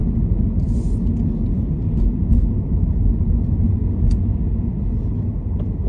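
Car interior noise: the steady low rumble of the engine and tyres as the car slows toward a red light, with a brief hiss about a second in.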